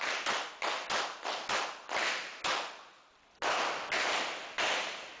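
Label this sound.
pistol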